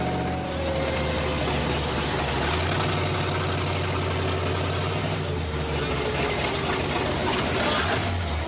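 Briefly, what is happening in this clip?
Large engine of a custom show truck heard from inside its open cab.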